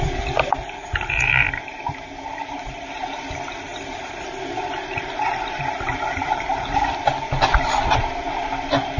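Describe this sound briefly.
Muffled underwater water noise heard through a camera's waterproof housing, with a few sharp clicks and knocks.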